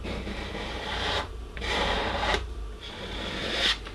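The edge of a plastic card scraped across watercolour paper, lifting paint to make texture. It sounds as three faint, scratchy strokes with short pauses between them.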